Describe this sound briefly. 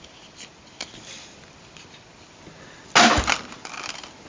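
Hard plastic pieces of a Hot Wheels crushable toy car being handled and clicked together: quiet scattered clicks and light scraping.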